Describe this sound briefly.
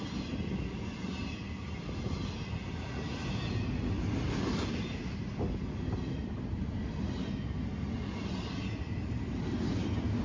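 Double-stack container train of well cars rolling past close by: a steady rumble of steel wheels on rail with repeated clacks as the wheels cross rail joints, and a wavering high squeal from the wheels.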